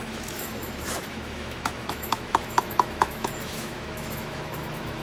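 A quick run of about eight sharp knocks from construction work at a neighbouring house, about one and a half seconds in, over a steady low background.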